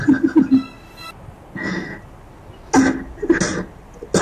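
Short, breathy bursts of a person's voice, cough-like, coming several times with gaps between them, and a brief high tone about a second in.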